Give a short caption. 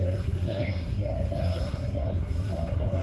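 Scattered chirps and calls of small birds at a seed-feeding spot.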